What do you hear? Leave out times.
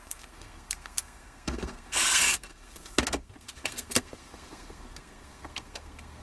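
Cordless drill running in three short bursts.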